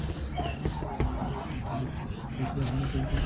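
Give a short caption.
Hand-held board duster scrubbing a whiteboard clean in quick back-and-forth strokes, a steady rubbing rasp.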